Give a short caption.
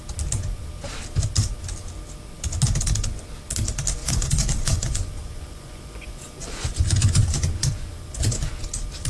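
Typing on a computer keyboard: irregular runs of keystroke clicks.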